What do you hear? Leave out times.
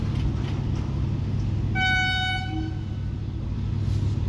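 Covered freight wagons of a long goods train rolling past: a steady low rumble and clatter of steel wheels on rail.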